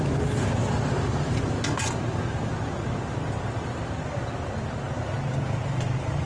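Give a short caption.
Street traffic.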